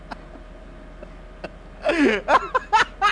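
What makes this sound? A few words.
laughter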